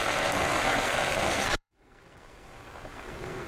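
Shallow river running over gravel, a steady rush of water that cuts off abruptly a little under two seconds in; after a brief silence a much quieter outdoor hush fades in.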